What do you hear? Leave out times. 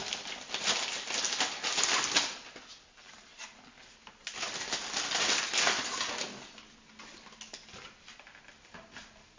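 Cardboard box of Tassimo T-discs being handled and opened: crackling and rustling of cardboard and packaging in several stretches.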